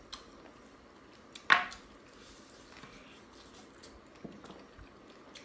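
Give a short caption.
Eating by hand from a plastic plate: fingers working rice and chicken curry.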